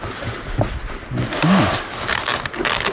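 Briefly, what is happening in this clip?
A German Shepherd dog panting hard, with a few short voiced sounds rising and falling in between.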